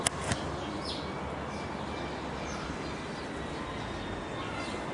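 Steady outdoor background noise with faint, scattered bird chirps, and one sharp click about a quarter second in.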